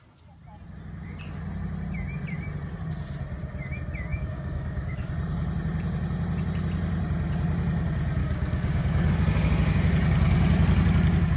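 Motorcycle engine running at low, steady speed as the bike approaches and passes close by, growing louder for most of the stretch and peaking a couple of seconds before the end.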